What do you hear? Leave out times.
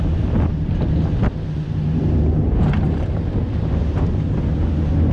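Boat engine running steadily under way, a constant low hum, with wind rushing over the microphone.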